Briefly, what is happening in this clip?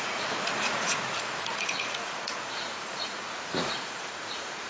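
Scattered light metallic clicks and taps as a braided-hose AN fitting and an aluminium adjustable wrench are handled.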